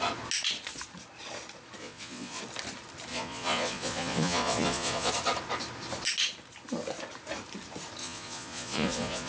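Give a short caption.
Young dog panting and sniffing rapidly with its nose at a scent box during detection training.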